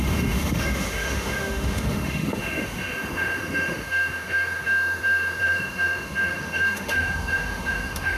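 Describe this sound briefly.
CN freight train's last cars rolling past a level crossing.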